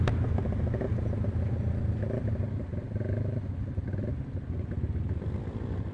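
Yamaha Jupiter Z underbone's single-cylinder four-stroke engine, bored out to 180cc, running at low speed as the bike slows for a junction, a steady low rumble.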